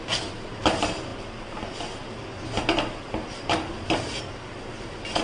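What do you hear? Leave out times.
A muslin cloth pressed and rubbed over a wheat khakhra on a hot tawa, making about a dozen short, irregular scraping rustles over a steady hiss.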